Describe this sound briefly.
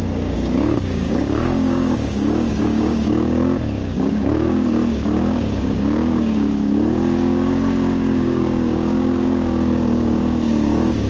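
Off-road vehicle engine running under constantly changing throttle, its pitch rising and falling again and again as it rides the trail.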